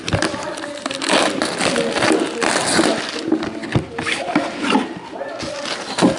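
Plastic shrink wrap being torn and stripped off a sealed trading-card box: a series of irregular crinkling, crackling rustles.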